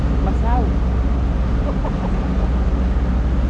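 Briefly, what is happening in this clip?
Steady low rumble of ship engines, a constant drone that holds the same pitch throughout.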